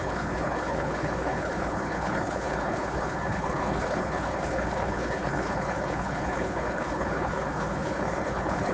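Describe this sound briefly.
Diesel engine of a moored 330-ton gravel carrier running steadily: a constant machine drone with a low hum and fixed tones, no change in speed.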